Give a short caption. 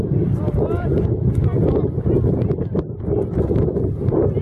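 Distant, indistinct voices of soccer players and spectators calling out, over a steady low rumble of wind on the microphone.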